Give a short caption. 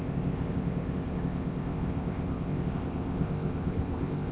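Steady cabin noise of an Airbus A330-300 in flight: an even, deep rush of airflow and engines, with a few faint clicks.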